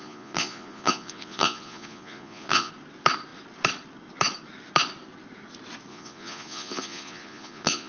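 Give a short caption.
Schrade SCHF1 fixed-blade knife chopping into a split stick of wood.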